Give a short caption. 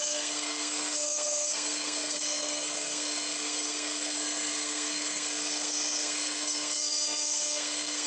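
CNC milling machine cutting metal with a small end mill.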